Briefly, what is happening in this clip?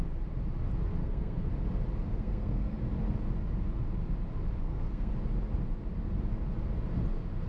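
MTM-tuned Audi RS3 R's turbocharged 2.5-litre five-cylinder engine pulling at Autobahn speed, heard inside the cabin.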